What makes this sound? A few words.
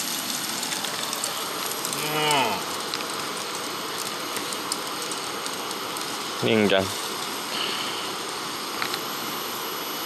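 frying egg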